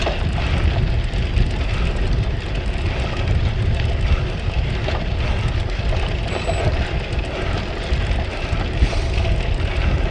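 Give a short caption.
Wind buffeting and the rattle of a cyclocross bike ridden hard over rough ground, with many scattered knocks and clicks from the bike.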